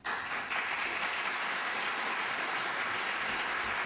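Audience applauding, starting abruptly just after the start and holding steady.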